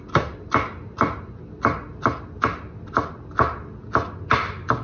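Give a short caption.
Chef's knife chopping dill pickle on a plastic cutting board.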